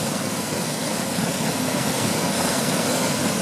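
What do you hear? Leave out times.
A 6 m waterfall pouring over rock into its plunge pool: a loud, steady rush of falling water.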